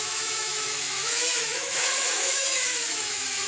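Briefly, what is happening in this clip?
Parrot Bebop quadcopter drone flying, its four propeller motors whining with a pitch that keeps rising and falling as it manoeuvres.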